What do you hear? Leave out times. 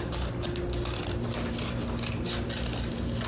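Small scissors snipping through paper, a quiet run of short, irregular snips and clicks as a shape is cut out.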